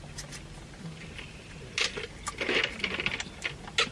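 Food packaging and sauce containers being handled: light rustling, with a sharp click about two seconds in and another near the end.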